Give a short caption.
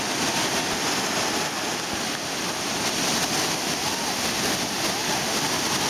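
Ocean surf breaking and washing through the shallows: a loud, steady rush of whitewater close to the microphone.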